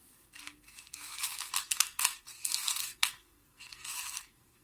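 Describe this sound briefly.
Fingers stirring and picking through dried whole cloves in a plastic bottle cap.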